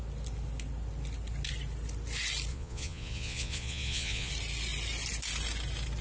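Small plastic toy crane truck rolled along a tiled step, its hard plastic wheels hissing and rasping for about two seconds, then one sharp clack as it tips off the edge and lands on its side on concrete.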